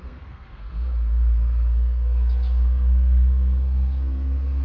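A loud, steady low rumble that comes in about a second in.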